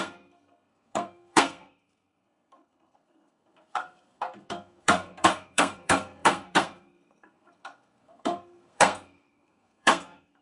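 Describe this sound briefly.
Hammer striking metal to bend the lock plate's tab against the flywheel nut so the nut cannot work loose. Sharp metallic strikes, each with a short ring, come in irregular groups.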